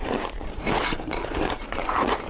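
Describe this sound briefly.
Close-miked chewing of mouthfuls of shaved ice: dense, rapid crunching and crackling without a break.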